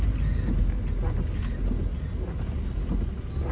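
Steady low rumble of a car's cabin while driving on a wet road in the rain, with a few faint clicks.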